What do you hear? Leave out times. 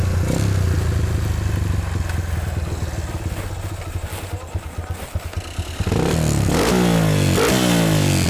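Kawasaki KLX150 supermoto's single-cylinder four-stroke engine running low and unevenly as the bike slows to a stop.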